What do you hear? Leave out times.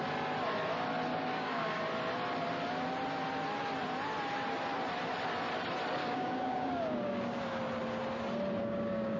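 Drift cars running hard at high revs, the engine note rising and falling continuously, with some tyre squeal.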